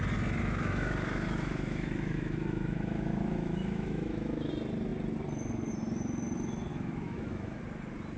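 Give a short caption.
Motorbike engine pulling away and running through city traffic, close up from the passenger seat.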